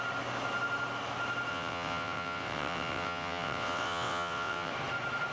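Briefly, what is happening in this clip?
Steady machinery drone with a constant high-pitched whine over a low hum that slowly shifts in pitch.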